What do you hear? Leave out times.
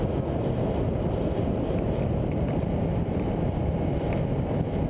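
2009 Kawasaki Ninja 650R ridden at a steady cruising speed: a constant rush of wind and road noise over the bike's parallel-twin engine, heard from a GoPro mounted on the bike.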